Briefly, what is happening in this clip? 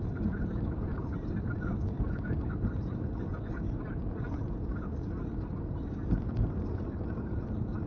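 Steady road and engine noise inside a Kia Carens cabin, cruising at highway speed, with a low hum running underneath.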